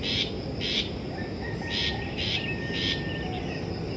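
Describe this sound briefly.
Long-tailed shrike (pentet) calls.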